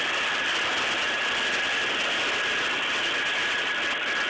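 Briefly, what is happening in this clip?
Tractor engine and New Holland 278 square baler running while baling hay: a loud, steady mechanical din with a constant high whine through it.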